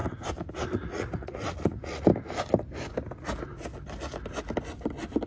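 Fingers pressing a thin power cable into the gap between a car's headliner edge and the rubber door weatherstrip: soft, irregular rubbing and scraping with many small clicks.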